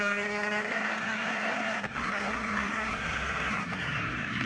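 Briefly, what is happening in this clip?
Yamaha MT-09's inline-three engine through an SC-Project full exhaust, ridden hard: revs rising and falling through the bends.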